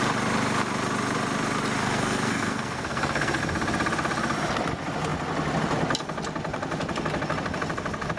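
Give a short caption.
Small engine of a ride-on miniature railway train running steadily as it pulls the train along, with a rattling, knocking vibration from the cars on the track.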